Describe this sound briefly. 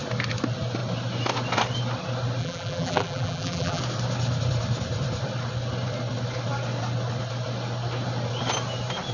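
A steady low hum, with short high chirps and a few light clicks scattered over it.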